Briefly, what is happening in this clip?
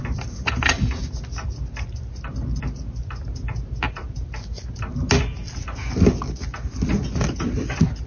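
Fast, steady ticking, like a clock or watch, runs throughout. Over it come a few sharp clicks and taps of steel tweezers and small parts on a watch movement and its metal holder.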